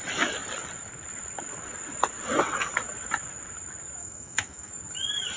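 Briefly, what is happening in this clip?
Steady high-pitched chorus of insects, crickets or cicadas, droning without a break.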